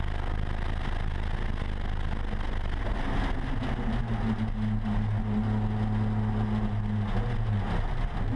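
Race car engine and wind noise heard inside the stripped, caged cabin as the car brakes hard from high speed. Partway through, the engine settles into a steady droning note. Near the end the pitch jumps up and falls away again, as on a downshift.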